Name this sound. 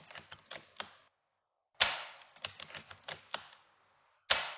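airsoft rifle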